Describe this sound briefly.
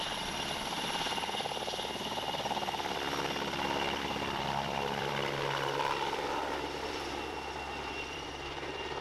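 PZL W-3 Sokol helicopter's twin turboshaft engines and main rotor running at take-off power as it lifts off and climbs away: a steady high turbine whine over the rotor noise.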